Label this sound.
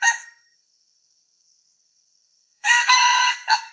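junglefowl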